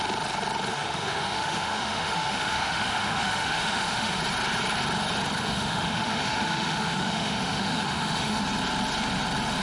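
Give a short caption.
Eurocopter AS365 N3+ Dauphin helicopter running on the ground with its rotors turning: a steady turbine and Fenestron whine over the beat of the main rotor.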